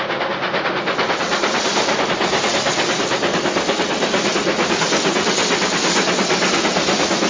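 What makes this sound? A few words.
steam train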